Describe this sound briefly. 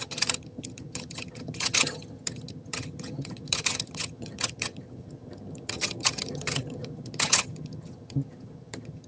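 Plastic 3x3 Rubik's cube being turned by hand: its layers click and clack in quick, irregular runs of turns with short pauses between them.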